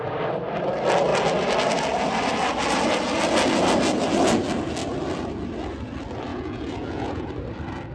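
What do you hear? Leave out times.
Saab JAS 39 Gripen single-engine fighter jet's engine noise overhead as the jet manoeuvres.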